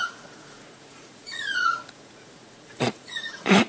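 A small Chihuahua–miniature pinscher mix whining: high, thin whimpers that slide downward in pitch, repeating every second or two, the sound of a dog eagerly waiting and watching. A brief sharp noise about three seconds in.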